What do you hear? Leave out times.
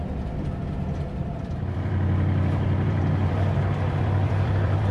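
MAN KAT1 off-road truck's engine running while driving, heard from inside the cab.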